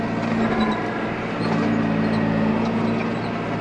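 Tractor engine running steadily, with a low even drone; the drone weakens briefly about a second in, then comes back.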